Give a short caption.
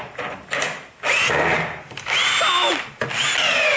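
Cordless drill driving screws into hard maple in a series of short trigger bursts. The motor's whine drops in pitch under load in each burst.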